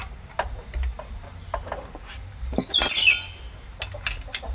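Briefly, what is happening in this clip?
Steel T-handle wrenches and a motorcycle disc-brake caliper clicking and clinking as they are handled. Animal calls sound in the background.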